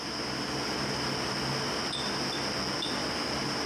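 Steady background noise with a thin high whine, and a few light clicks about one and a half and two and a half seconds in as the aluminum lure mold half is handled.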